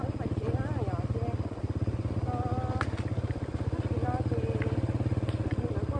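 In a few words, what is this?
motorcycle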